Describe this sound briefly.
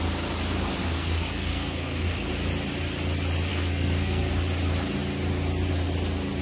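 Outboard motor of a small fishing boat running steadily at trolling speed: a constant low drone with the rush of water and wind over it.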